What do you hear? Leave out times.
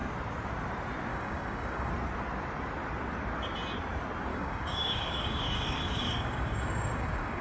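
Steady road traffic noise from a busy multi-lane city road, cars passing with continuous tyre and engine sound.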